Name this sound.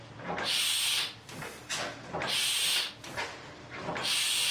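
stationary engine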